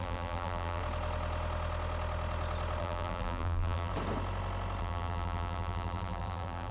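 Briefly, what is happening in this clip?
Diesel tractor engine sound running steadily at a low, even chug.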